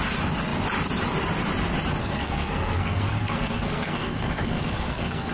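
Crickets trilling steadily in a high, fast pulse, with a few faint clicks.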